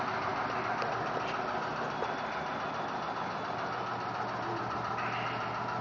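A machine running steadily in the background, with a low hum.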